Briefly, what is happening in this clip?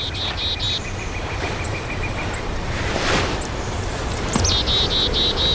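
Woodland birdsong.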